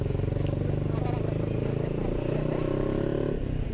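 Motorcycle engine running at steady revs under way, heard from the rider's seat. The steady engine note breaks off and changes about three and a half seconds in.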